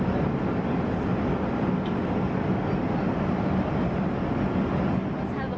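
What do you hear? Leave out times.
Jet airliner cabin noise: a steady engine roar with a constant low hum, with indistinct voices of people talking in the cabin over it.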